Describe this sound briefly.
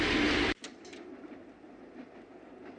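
A train passing.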